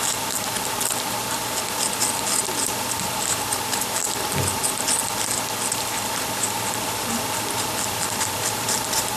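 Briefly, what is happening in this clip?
Two baby rabbits nibbling a raw carrot: many quick, faint crisp clicks of gnawing and chewing.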